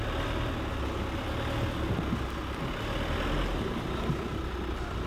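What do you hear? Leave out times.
Chevrolet Colorado ZR2 pickup's engine running steadily at low speed as the truck creeps its front wheel up onto a stack of old tires, compressing the suspension in a flex test.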